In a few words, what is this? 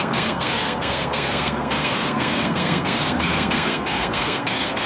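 aerosol spray can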